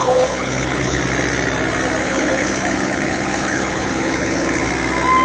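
Tractor diesel engine running steadily close by, with a few brief crowd shouts over it.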